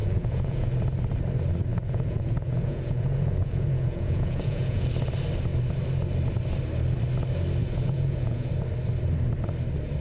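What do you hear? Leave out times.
Sea-Doo GTX 260 iS Limited personal watercraft underway, its supercharged three-cylinder Rotax engine and jet drive giving a loud, steady low rumble. It is picked up by a camera suction-cupped to the craft itself.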